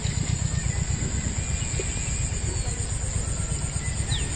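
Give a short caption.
Outdoor ambience: a low, fluttering rumble of wind on the microphone under a steady high-pitched insect drone, with a few faint bird chirps.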